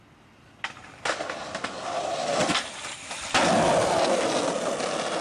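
Skateboard wheels rolling on concrete, louder as the board approaches, then a sharp pop of the tail and, under a second later, the loud slap of the board landing after a drop down the stairs, followed by loud rolling away on the concrete.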